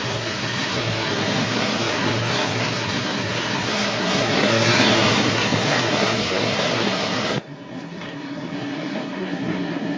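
Motorboat engine running under way, a steady hum over the rush of water from the wake. About seven and a half seconds in it cuts off abruptly to quieter wind and water noise.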